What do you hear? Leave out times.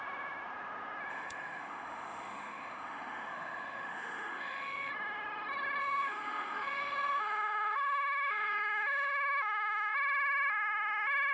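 Emergency vehicle's two-tone siren, alternating between a high and a low pitch and growing louder as it approaches, over road noise.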